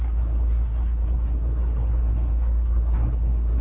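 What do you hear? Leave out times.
Fishing boat's engine idling: a steady low rumble.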